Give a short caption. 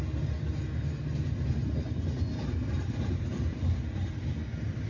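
Long CN freight train passing, a steady, heavy rumble of its wheels rolling on the rails.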